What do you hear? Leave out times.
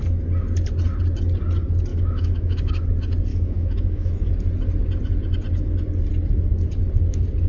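A loud, steady low hum with a rapid flutter, from an unseen source, runs under a few faint, short, high chip notes of small birds feeding at a feeder table.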